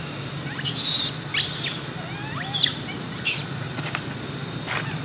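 Young long-tailed macaque squealing: about five short, high-pitched squeaks, some bending up and down in pitch, in the first three and a half seconds.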